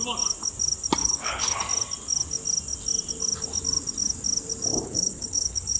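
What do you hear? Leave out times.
Crickets chirping in a steady, fast-pulsing high chorus.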